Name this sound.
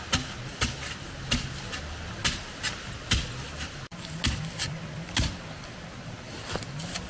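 knocks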